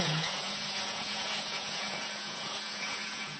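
Electric stick blender with a whisk attachment running steadily, whisking a thick cottage cheese and sour cream cream in a stainless steel bowl; it starts at once and switches off just before the end.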